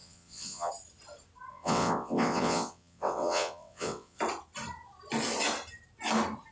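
White plastic spatula scraping and knocking around a metal pan in a string of short, irregular strokes, stirring sesame seeds into thick, hot jaggery syrup.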